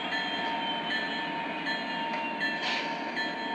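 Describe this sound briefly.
Lionel Legacy O-gauge Norfolk Southern diesel locomotive running on three-rail track.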